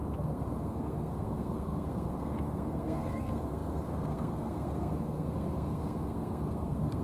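Steady low rumble of an engine running at idle, with a faint short chirp about three seconds in.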